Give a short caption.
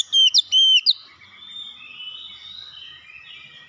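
Oriental magpie-robin singing.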